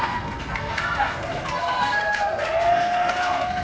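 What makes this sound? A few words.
crowd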